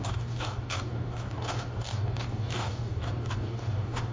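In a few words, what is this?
knife scraping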